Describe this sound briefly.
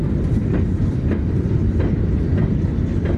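Steam locomotive running along rails.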